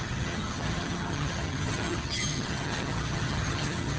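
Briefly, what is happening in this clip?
Freight train cars rolling past with a steady heavy rumble.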